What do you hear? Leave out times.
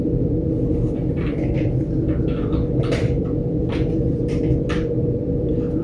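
Scattered light taps and clicks of a watercolour brush being dabbed onto rough cotton paper and worked in the palette, over a steady low hum.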